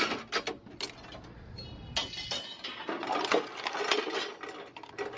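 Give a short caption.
Metal scrap being moved by hand in a pile: a string of clanks, clinks and knocks.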